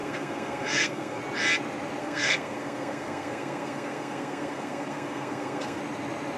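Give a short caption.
Steady drone inside the cab of a John Deere 9420R tractor, its engine held at about 1,500 rpm to drive the grain cart's unloading auger through the PTO while the cart empties into a truck.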